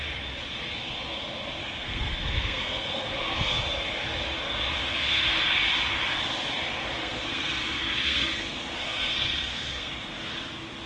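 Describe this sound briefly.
Boeing 787 Dreamliner's GE turbofans at taxi power.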